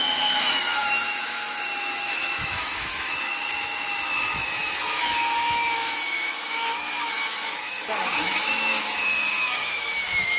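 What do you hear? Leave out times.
A circular saw cutting through wooden shelf boards.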